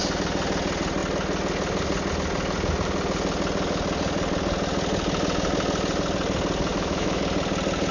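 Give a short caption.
John Deere 5065E tractor's diesel engine idling steadily.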